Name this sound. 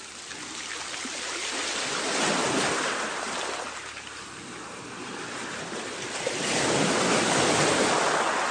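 ocean waves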